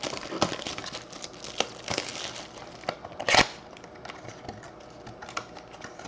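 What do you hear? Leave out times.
Cellophane wrap being peeled and crinkled off a small cardboard trading-card box (2019 Bowman Sterling), with scattered light clicks and taps of the cardboard as it is handled and opened.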